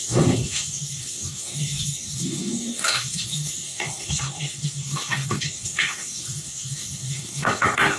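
Steel spoon clinking and scraping against a small steel bowl as thick sauce is spooned in, a few light clinks followed by a quick run of louder clicks near the end, over a steady low hum.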